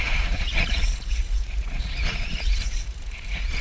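Shimano Stradic spinning reel being cranked during a lure retrieve, its whir and clicking mixed with a steady rumble of wind on the camera microphone.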